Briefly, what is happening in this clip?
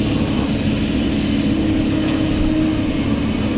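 Kobelco SK200 excavator's diesel engine and hydraulics heard from inside the cab, running steadily under load through a dig-swing-dump cycle loading a dump truck. A whine rises and falls a few times, with scattered knocks and clanks.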